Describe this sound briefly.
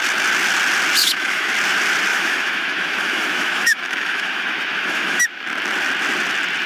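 Strong wind rushing steadily over the nest-cam microphone.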